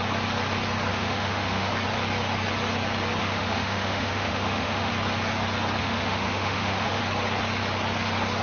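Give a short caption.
Spinning LED fan clock, its small motor and rotating arm running with a steady low hum under an even whirring hiss.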